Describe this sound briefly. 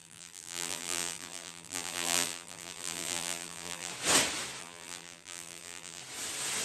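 Black plastic garbage bag rustling and crinkling in irregular bursts as it is handled and shaken open.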